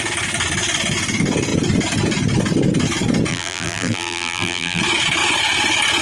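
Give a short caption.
John Deere 5038 D tractor's diesel engine running under varying load as it drives a borewell pipe-lifting winch.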